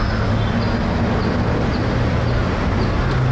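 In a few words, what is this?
bird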